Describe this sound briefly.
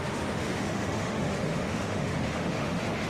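Freight train of gondola cars rolling past close by: a steady, loud wheel-and-rail noise.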